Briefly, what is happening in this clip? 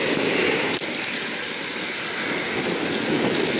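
Distant military transport aircraft engines, a steady rushing noise; in the later part it comes from a C-130J Hercules's turboprops turning on the runway.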